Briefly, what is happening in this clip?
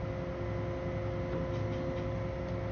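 Truck-mounted tree crane running steadily under a grapple saw, its engine and hydraulics holding one constant whining tone.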